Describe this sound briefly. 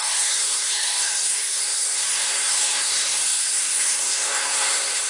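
Corded angle grinder with a thin cut-off wheel switched on and cutting through sheet steel, a steady high whine whose pitch wavers as the wheel loads up in the cut.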